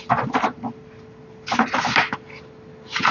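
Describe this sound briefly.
Paper rustling in about six short, faint bursts as the pages of a small booklet are handled and turned.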